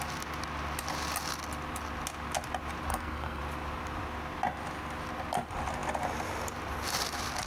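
Small metallic clicks and ticks of a T-handle hex key turning screws into the side of a robot chassis, with two louder knocks about halfway through and a brief scraping rustle near the end.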